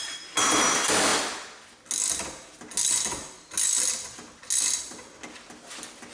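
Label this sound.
gas torch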